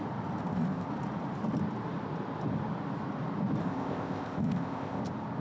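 Steady road and engine noise heard inside a moving Honda CR-V. A low rumble swells about once a second.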